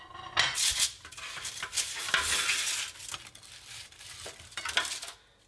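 Wooden spatula and wooden fork scraping baked sweet potato fries off parchment paper on a metal baking tray and dropping them onto a glass plate, with irregular scrapes and light knocks. The clatter dies down near the end.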